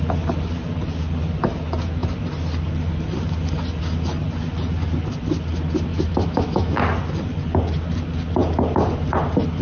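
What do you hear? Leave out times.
Handling noises from staining a small carved wooden chair part at a workbench: scattered light knocks and clicks.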